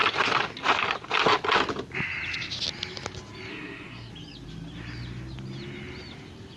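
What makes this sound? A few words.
plastic packaging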